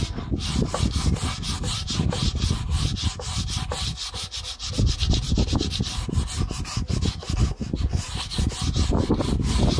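Sandpaper rubbed by hand along the edge of an English elm table top in quick, evenly repeated back-and-forth strokes.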